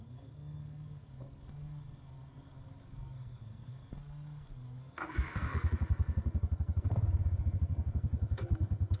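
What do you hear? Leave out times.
Small single-cylinder motor scooter engine idling.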